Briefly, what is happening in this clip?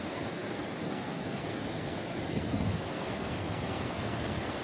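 Steady rush of water from a waterfall and a rocky stream, with a couple of brief low bumps.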